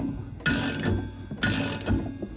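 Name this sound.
ratchet wrench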